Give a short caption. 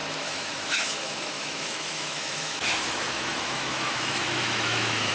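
Food sizzling in a pan, with utensils clinking and scraping against pans and dishes.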